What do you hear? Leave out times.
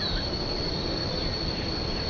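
Outdoor animal ambience: a steady high-pitched insect drone with scattered short bird chirps.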